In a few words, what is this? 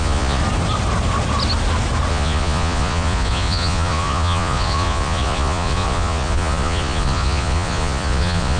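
chicken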